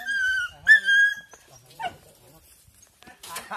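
Hunting dogs whining: two high, drawn-out whines that fall slightly in pitch, then a short one about one and a half seconds in. Voices come in near the end.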